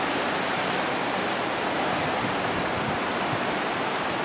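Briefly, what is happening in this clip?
Steady rushing of sea water past a moving ship, an even hiss with no breaks.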